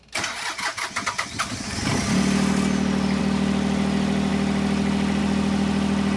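Westerbeke marine diesel generator cranking briskly for about two seconds, then catching and settling into a steady run. The starting fault was its battery, which tested at only 63 cold cranking amps, so it now starts on a sound battery.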